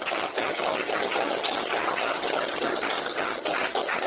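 Audience applause: many people clapping at once, a dense, uneven stream of hand claps.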